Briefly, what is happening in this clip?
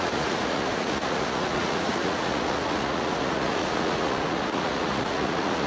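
A mountain stream in flash flood, its torrent giving a loud, steady rush of water.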